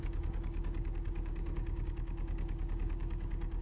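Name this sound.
car exhaust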